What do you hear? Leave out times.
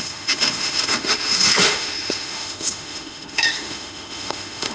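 Scattered clicks and knocks of hands and a screwdriver working on a car's plastic interior door trim while its screws are undone.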